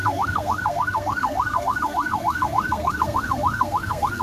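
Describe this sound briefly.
Ambulance siren in a fast yelp.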